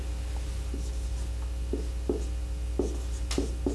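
Marker writing on a whiteboard: a string of faint, short strokes as letters are written, over a steady low hum.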